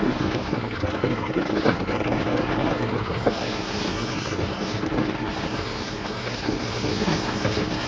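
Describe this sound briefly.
A conventional saltwater fishing reel being cranked in spurts while a fish is fought.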